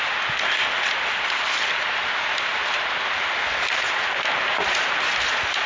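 Steady even hiss of classroom room noise, with scattered faint clicks and taps, a few of them a little louder between about three and a half and five and a half seconds in.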